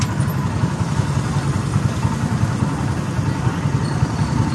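Small motorcycle engine of a sidecar tricycle running steadily at low speed, heard from inside the sidecar.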